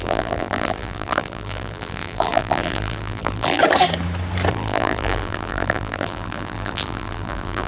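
Scattered scrapes and crunches of a toddler's feet in snow and a red plastic toy shovel handling lumps of coal, the loudest a brief scrape about three and a half seconds in. A low steady hum runs underneath.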